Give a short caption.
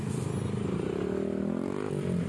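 Yamaha WR155R single-cylinder four-stroke engine running through a hollowed-out aftermarket muffler as the bike pulls away on a test ride of the reworked exhaust.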